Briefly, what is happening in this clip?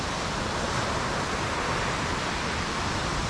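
Steady wind noise buffeting the microphone, with ocean surf behind it.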